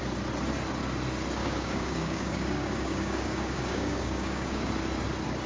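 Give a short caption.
ATV engines running steadily.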